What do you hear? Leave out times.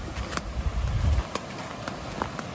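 Footsteps on a dirt footpath.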